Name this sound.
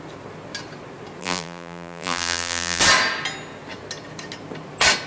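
impact wrench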